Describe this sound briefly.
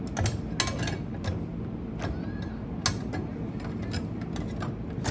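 Irregular metal clicks, clinks and scrapes as a fired SawStop aluminum brake cartridge and the saw blade it jammed are pried with a wrench and worked off the table saw's arbor.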